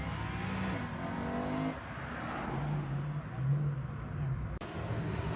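Performance cars accelerating hard away, engines revving and rising in pitch as they pull through the gears. The sound breaks off abruptly near the end.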